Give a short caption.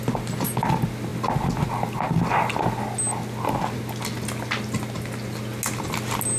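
A Manchester terrier gnawing on a stuffed hoof.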